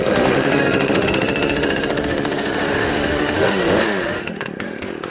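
Husqvarna 460 Rancher two-stroke chainsaw firing on the pull and running cold, about to be warmed up, with a quick rev up and back down a little under three and a half seconds in, then settling lower.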